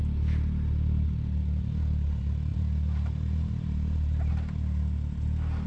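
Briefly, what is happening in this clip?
Side-by-side UTV engine idling steadily, with a few scattered knocks and clatters.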